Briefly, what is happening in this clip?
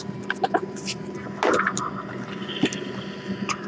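Foil trading-card pack being handled and torn open.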